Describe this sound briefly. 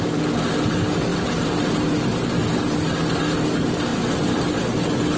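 Steady hum and whir of a running motor, with one constant low tone under an even hiss.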